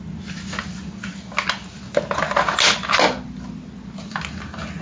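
Plastic toy foam-dart blaster being handled, a run of small clicks and rattles with two sharp, louder clicks close together in the middle.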